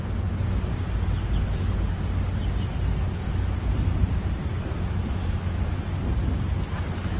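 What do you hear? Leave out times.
Steady low rumble and hiss of wind on the microphone, mixed with the drone of traffic on the road bridge overhead.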